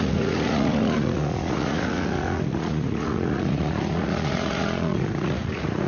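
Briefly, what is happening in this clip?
Racing ATV (quad) engines revving and easing off as several quads ride past one after another on a dirt trail, the engine pitch rising and falling.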